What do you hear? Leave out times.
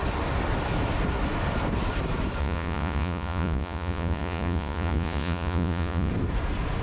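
Passenger train running at speed, about 110 km/h, with the steady loud noise of its wheels on the rails.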